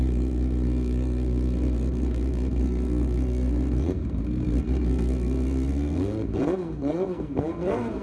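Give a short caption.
Superbike engines idling at a drag-race start line.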